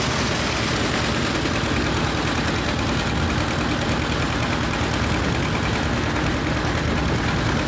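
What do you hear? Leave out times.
Old farm tractor engine running steadily under load, its exhaust giving a rapid, even popping.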